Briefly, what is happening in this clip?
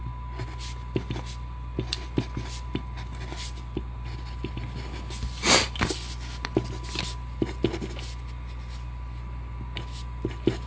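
Handwriting on paper: faint, scattered scratches and taps of a writing stroke.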